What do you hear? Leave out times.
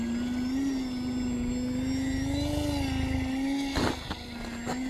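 Motor and propeller of a Revolver 2 RC model autogyro in flight: a steady droning whine whose pitch wavers up and down with the throttle.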